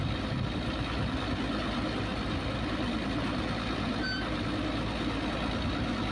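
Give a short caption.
Heavy diesel engine running steadily at an even, unchanging pitch.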